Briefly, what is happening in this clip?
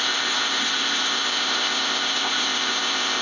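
AC TIG welding arc on aluminum buzzing steadily. A pointed 1/16-inch tungsten is pushed to about 120 amps, too much for it, and is losing its tip.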